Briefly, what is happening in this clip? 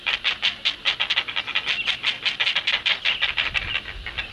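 Great blue heron chicks begging at the nest.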